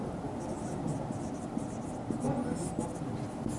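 Marker pen writing on a whiteboard: faint scratching strokes with a few light ticks.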